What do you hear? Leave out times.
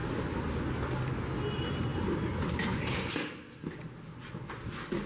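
Rolling suitcase wheels rumbling along a hallway floor.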